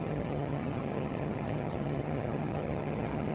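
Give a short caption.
Whitewater rapids rushing steadily: a loud, even wash of water noise.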